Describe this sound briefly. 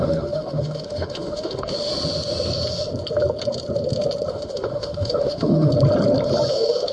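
Scuba diver breathing through a regulator underwater: a high hiss on each inhale.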